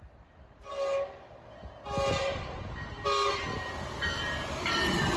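Horn of an approaching Metrolink commuter train sounding three short blasts, the third the loudest, over the growing rumble of the train on the rails as it draws nearer.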